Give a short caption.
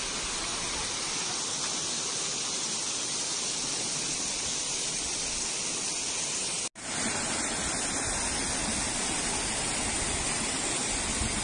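Mountain stream rushing over rocks and small cascades, a steady rush of water.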